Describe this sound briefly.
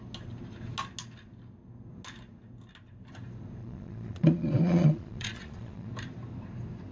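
Plastic housing of an electric meter being pried apart by hand at its snap-in tabs: scattered clicks, creaks and short scrapes of plastic.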